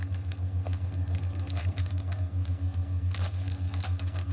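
Clear plastic packaging crinkling and crackling as it is peeled open by hand, over a steady low hum that pulses several times a second.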